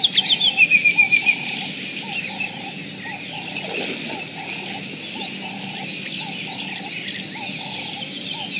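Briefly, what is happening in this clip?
Wild birds calling over a steady high insect hum.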